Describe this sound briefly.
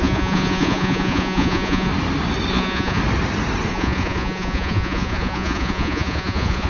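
Steady city traffic noise with wind rumbling on the microphone.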